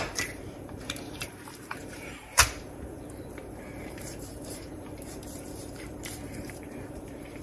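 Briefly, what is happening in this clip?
Knife clicking and knocking against a plastic cutting board and a stone countertop while fat is trimmed off a raw boneless lamb leg.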